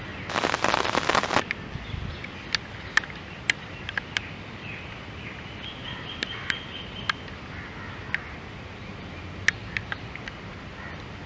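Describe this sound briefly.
Rain falling, a steady hiss with many sharp ticks of single drops.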